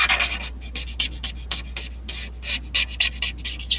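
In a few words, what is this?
marker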